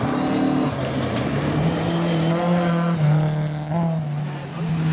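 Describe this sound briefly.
Rally cars driven hard on a gravel stage, one after another. Their engines rev up and fall back again and again through gear changes and lifts.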